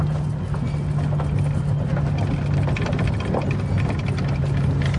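Footsteps crunching on dry leaf litter and mulch, over a steady low hum that stops near the end.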